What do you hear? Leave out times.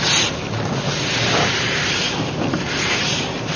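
Hand scraping or sanding on a small diecast model-car part.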